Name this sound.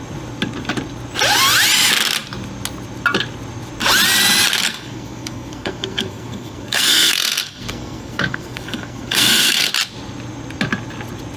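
impact driver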